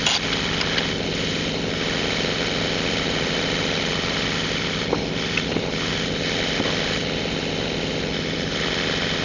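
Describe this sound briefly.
Chainsaw on a chainsaw mill running steadily as it rips along the top of a log, taking off the top slab.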